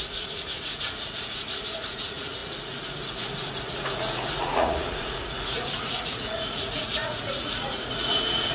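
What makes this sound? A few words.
sanding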